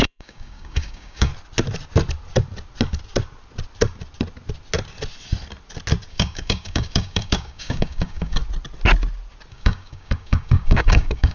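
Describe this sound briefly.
Paper dragon puppets worked against a microphone: rapid clicks and scraping of paper.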